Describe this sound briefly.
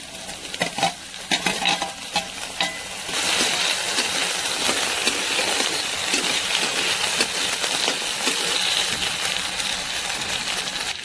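Sliced onions and chillies sizzling in hot oil in an aluminium kadai.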